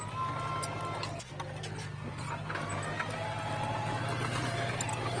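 Heavy earthmoving machine's diesel engine running steadily under work, with a fainter whining tone above the engine's low drone and a brief dip in loudness about one and a half seconds in.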